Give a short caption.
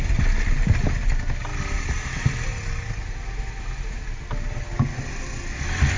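Motorcycle engine running under load as the bike crawls over loose rock, with frequent knocks and rattles from stones and the bike jolting.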